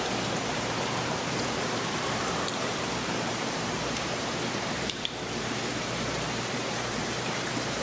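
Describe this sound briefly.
Steady rushing of water in a fish-shop aquarium, its circulation and aeration running.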